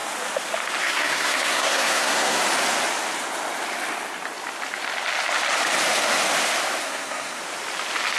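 Small waves washing up a beach of rounded pebbles and drawing back, the stones rattling and clattering in the backwash. The sound swells and fades with each wave, about three times.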